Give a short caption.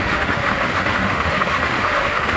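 Small motorboat's engine running steadily under way, one steady droning note over rushing water and wind.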